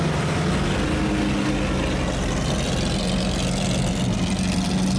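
Sports-car engines running at low speed as the cars crawl past, a steady low exhaust drone. The drone grows stronger in the second half as a Maserati GranTurismo's V8 draws near.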